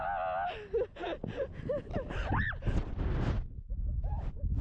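A woman's long wavering cry, then short yelps and gasps as she falls on a snowboard in deep powder snow, over wind rumbling on the microphone and snow scuffing.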